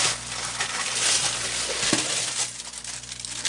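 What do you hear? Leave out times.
Soaked cardboard shipping box being opened and unpacked by hand: flaps scraping and rubbing, a foam packing insert pulled out, and plastic wrap crinkling, in irregular bursts with a few sharp knocks between quieter stretches.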